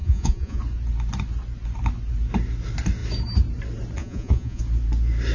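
Small, irregular metal clicks of a thin hex key working the screws of a brass QD bushing on a model engine's flywheel as they are tightened, over a low steady hum.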